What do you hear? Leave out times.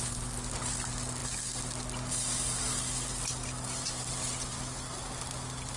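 A piece of food sizzling on a wire-mesh grill over a charcoal fire, a steady hiss that swells louder a couple of times.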